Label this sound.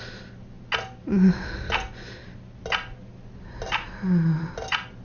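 clock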